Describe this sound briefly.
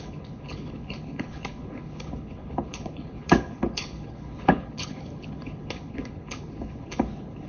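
Mouth sounds of eating.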